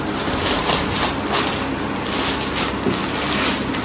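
Clear plastic packaging bag crinkling and rustling in irregular crackles as a folded cloth suit is slid out of it.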